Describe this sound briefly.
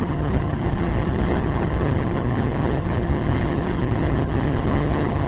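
Racing kart engine running hard on track, recorded from on board. Its pitch climbs steadily along each straight and drops back for the corners several times, over a heavy low rumble.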